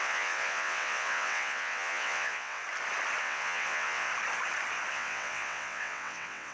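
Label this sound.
applause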